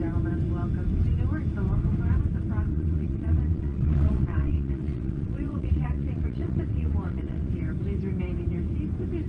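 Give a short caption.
Deep cabin rumble of a Boeing 777-200 rolling along the runway after landing, slowly getting quieter as the aircraft slows.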